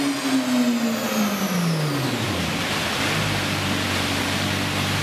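Ferrari 458 Speciale's V8 through an Fi Exhaust valvetronic system, revs falling steadily from high after a dyno pull over about two and a half seconds, then settling into a steady idle.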